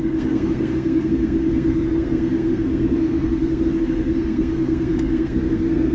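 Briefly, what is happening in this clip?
Boeing 787-8 Dreamliner heard from inside the cabin as it rolls on the ground: a steady engine hum over a low rumble from the wheels on the pavement.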